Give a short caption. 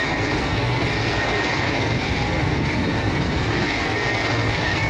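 Jet engines of an Ilyushin Il-76-family four-engine transport as it taxis: a steady, loud high turbine whine over a dense engine rumble.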